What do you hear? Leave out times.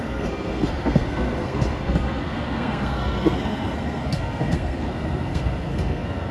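Metra commuter train passing.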